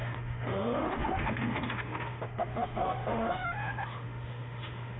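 Chickens clucking and squawking, with a flurry of scuffling clicks in the first two seconds and wavering calls after.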